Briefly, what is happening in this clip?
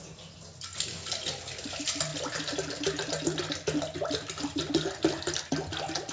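Hand squeezing and swirling lumps of jaggery in water in a stainless-steel bowl, the water sloshing and splashing as the jaggery dissolves.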